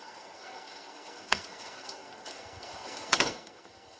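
A door being handled over steady office room noise: a sharp click about a third of the way in, then a quick cluster of loud knocks near the end.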